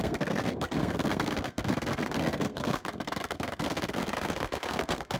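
A string of firecrackers going off: rapid, dense, loud popping that runs on with only a few brief gaps.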